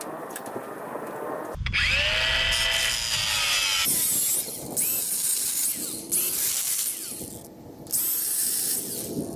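Cordless drill/driver running in several short bursts with pauses between, driving screws while a door is fitted to the chicken tractor's wooden frame.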